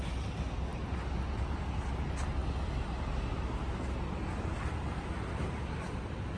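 City street traffic noise: a steady low drone of passing vehicles.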